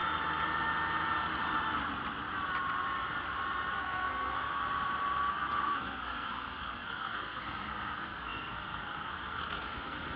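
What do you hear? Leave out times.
Vintage farm tractor engine running steadily at low speed while the tractor drives slowly, heard from the driver's seat.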